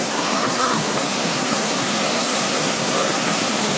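Shallow surf washing over a sandy beach: a steady rush of water. A couple of faint short chirps sound about half a second in, and another near three seconds.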